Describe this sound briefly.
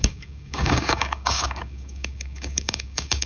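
Toy packaging and small plastic-wrapped pieces handled and torn open: a long, irregular run of tearing, crinkling and scraping sounds with small knocks.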